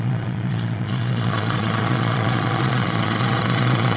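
Off-road truck engines running in deep mud: a steady low engine drone, with engine noise swelling from about one and a half seconds in as a GAZ-66 truck struggles through the water.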